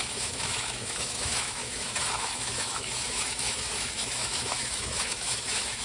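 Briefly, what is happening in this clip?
Wet squishing and plastic crinkling from a plastic-gloved hand kneading seasoned raw chicken breasts in a glass bowl, a steady crackly sound that goes on with no break.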